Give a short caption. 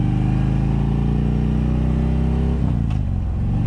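Harley-Davidson V-twin motorcycle engine pulling away under throttle, its pitch rising steadily.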